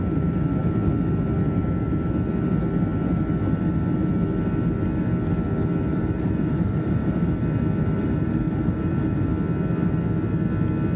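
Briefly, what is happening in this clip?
Boeing 737-800's CFM56-7B jet engines spooling up to takeoff thrust, heard from a cabin seat over the wing.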